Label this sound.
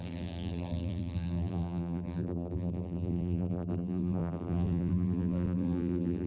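motorcycles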